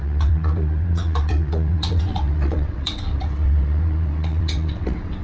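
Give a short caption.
A metal spoon clicking and scraping against a plastic container and a bowl while thick momo chutney is spooned out, a string of irregular small ticks over a low steady hum.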